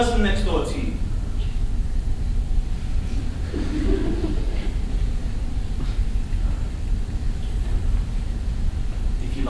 ataka, ranga shankar theatre - bangalor, karnataka, ranga shankar theatre
a second recording at the same location - here an excerpt of a performance
international city scapes- social ambiences, art spaces and topographic field recordings